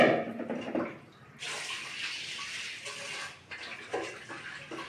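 Water splashing and running in a steel kitchen sink while fish pieces are rinsed in a pot. It starts with a sudden loud splash, then a second or two of steady pouring, then a few light knocks of the metal pot.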